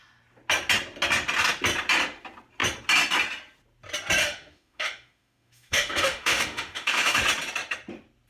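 Containers and supplies clattering and rattling in several bursts as they are shuffled onto a cabinet shelf, then a single thump near the end as the cabinet door shuts.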